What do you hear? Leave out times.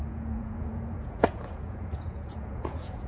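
Tennis ball struck back and forth by rackets in a rally, each hit a sharp pop.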